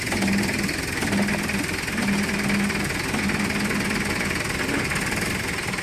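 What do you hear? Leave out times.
Flatbed tow truck's engine running steadily while a crashed Ferrari 458 is pulled up onto the bed.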